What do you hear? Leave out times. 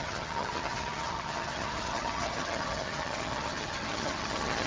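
Toy electric trains running on their track, a steady mechanical running noise.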